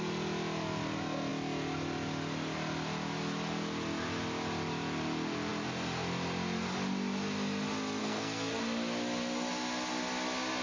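Ford pickup truck's engine running at high revs under heavy load as it drags a weight-transfer pulling sled. The pitch holds steady, wavers about six and a half seconds in, then climbs near the end.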